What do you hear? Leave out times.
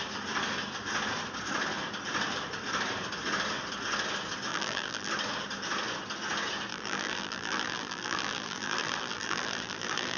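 Automatic barbed wire making machine running: the barb-twisting mechanism and winding spool clatter rapidly and steadily, with a regular pulse.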